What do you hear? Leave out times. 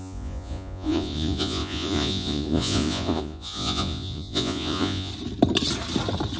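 Melted garlic butter poured over small potatoes in a stainless steel bowl.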